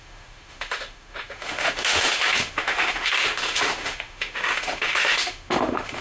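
Plastic clicks and scraping from a KYT racing helmet's visor as it is unlatched from its side pivot mechanism and lifted off: a run of sharp clicks and rattles starting about one and a half seconds in.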